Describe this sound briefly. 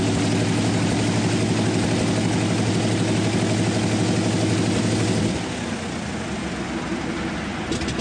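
Piston aircraft engine running steadily.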